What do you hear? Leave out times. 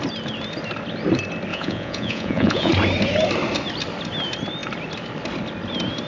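Oars being worked in a small rowboat.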